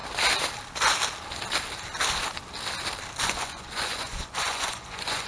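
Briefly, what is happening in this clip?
Footsteps crunching and rustling through a thick layer of dry fallen leaves at a steady walking pace.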